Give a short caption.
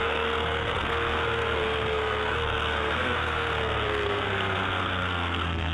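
Honda CBR250RR's 250 cc inline-four engine running at high revs under racing load, recorded onboard with heavy wind noise.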